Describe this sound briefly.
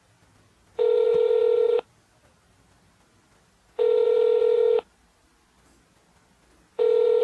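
Telephone ringback tone heard over a phone call while the call rings through unanswered.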